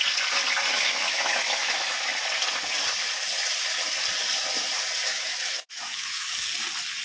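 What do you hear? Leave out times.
Sliced onions sizzling in hot oil in a kadhai.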